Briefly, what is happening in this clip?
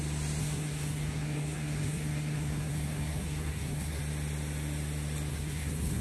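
Steady low hum of a machine running with no change in speed or level.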